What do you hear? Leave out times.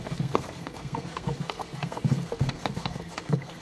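Hand wire whisk beating a whipped coffee mixture in a stainless steel bowl, the wires scraping and clicking against the metal.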